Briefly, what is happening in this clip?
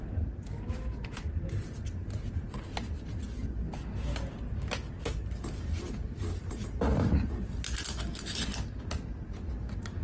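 Hands handling a mirrorless camera body and its kit zoom lens: scattered light clicks and rubbing.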